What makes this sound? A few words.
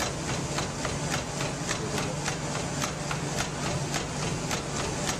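treadmill footsteps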